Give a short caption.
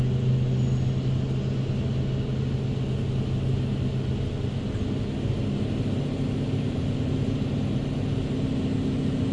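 Hydraulic excavator's diesel engine running steadily, heard from inside the operator's cab while the boom and bucket are held still.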